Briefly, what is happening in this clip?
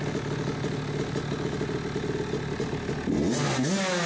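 Honda CR85 single-cylinder two-stroke engine idling.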